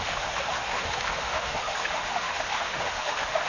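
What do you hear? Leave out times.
Small stream running over stones: a steady babble and splash of shallow flowing water.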